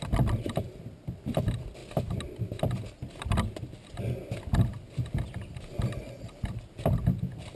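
Irregular low thumps with clicks and rustles, about one to two a second: walking footsteps carried up into a skin-on-frame canoe borne on the walker's shoulders, its wooden frame and skin jostling with each step.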